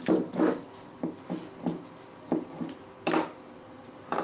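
Irregular clicks and knocks of small pump parts being handled and set down on a wooden desk during disassembly, about nine in all, the loudest about half a second in and about three seconds in.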